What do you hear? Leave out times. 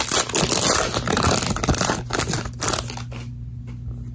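A Donruss Optic basketball card pack's wrapper being torn open and crinkled.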